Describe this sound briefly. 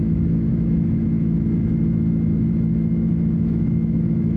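Boeing 767-300's jet engines heard from inside the cabin during the climb after takeoff: a steady drone with several low humming tones over a broad rush.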